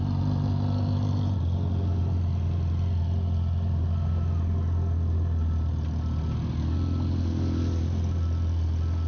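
Motorcycle engines ticking over at low road speed, the rider's Rusi Sigma 250 and a Suzuki 1000 cc close ahead, making a deep, steady drone. A slight rise in pitch comes near the end.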